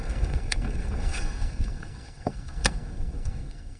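Wind rumbling on the microphone out on open water, with a few scattered sharp clicks and knocks.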